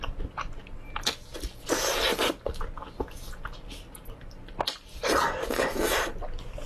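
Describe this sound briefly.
A person chewing and biting braised pork knuckle close to the microphone: rapid wet clicks and smacks, with a few louder stretches of biting.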